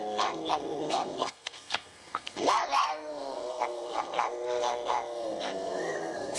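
Tortoiseshell cat yowling with its mouth wide open while being brushed: a run of long, wavering caterwauls, with a short quiet gap about one and a half seconds in before a long drawn-out cry.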